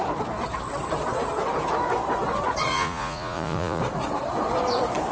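A flock of hens clucking steadily, with a sharp, higher call at the start and another a little past two and a half seconds in.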